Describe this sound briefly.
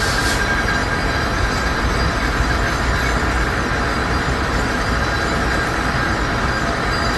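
Mount Washington Cog Railway steam locomotive No. 2, Ammonoosuc, under steam: a steady hiss of escaping steam with a thin high tone held throughout.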